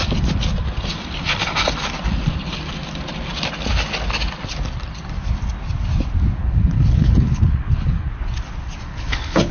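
Wind rumbling on the microphone, with scattered light scratches and rustles from young rabbits shifting about in a cardboard box.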